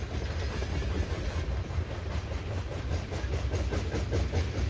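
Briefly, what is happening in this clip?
Freight train cars rolling past in a steady rumble, their wheels clicking and clacking over the rail joints.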